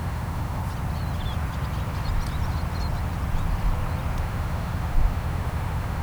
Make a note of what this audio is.
Soundscapes > Nature
Boardwalk leading down to secluded public beach, early morning, seagulls, birds, wind, distant traffic